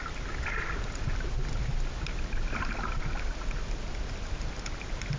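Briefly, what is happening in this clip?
Muffled underwater sound from a camera held below the surface in a waterproof housing.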